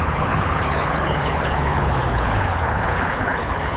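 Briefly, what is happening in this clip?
Airbus A320's IAE V2500 jet engines, heard at a distance during the landing rollout.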